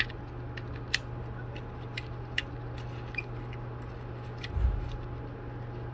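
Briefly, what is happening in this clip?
Scattered sharp plastic clicks and snaps as the halves of a motorcycle key fob's case are pressed and clipped back together.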